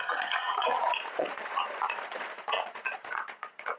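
Audience applause, a dense patter of many hands clapping that fades out near the end.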